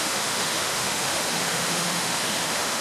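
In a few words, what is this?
ambient noise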